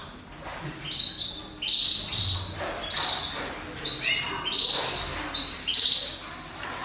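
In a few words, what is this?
canary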